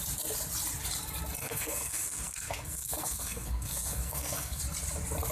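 Dry leaf litter crackling and rustling irregularly under moving monkeys, over a steady low rumble on the microphone.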